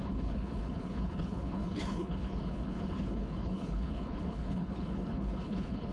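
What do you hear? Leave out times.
Cabin noise of an Airbus A319 taxiing, heard from inside over the wing: its CFM56 engines at taxi power give a steady low rumble with faint steady tones above it.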